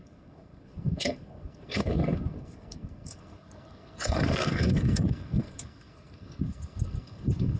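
Small birds fluttering and scrabbling on a tray seed feeder right at the microphone: short rustling bursts about one and two seconds in, a longer, louder flutter about four seconds in as a titmouse takes off, then light taps as a chickadee lands on the rim.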